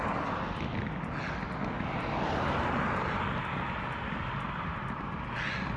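Motor traffic passing at speed on a main road: the rush of vehicles swells and fades twice, over a steady low rumble of wind on the microphone of a moving bicycle.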